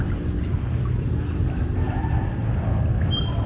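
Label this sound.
bird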